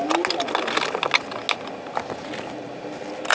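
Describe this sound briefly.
Scattered light clicks and ticks of a screwdriver and a plastic outlet cover plate as the plate is fitted over the outlet and its screws are driven in.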